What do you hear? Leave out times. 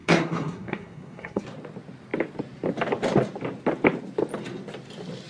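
Wheelbarrow pushed over wooden plank boards, clunking and rattling as it goes.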